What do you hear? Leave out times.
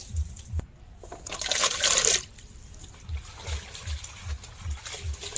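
Water sloshing and splashing in a metal pot as cut radish pieces are rubbed and washed by hand.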